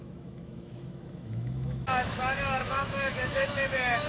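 Road traffic with a minibus and a car driving past: a low engine hum that grows louder. About two seconds in, it cuts abruptly to street ambience with people's voices close by.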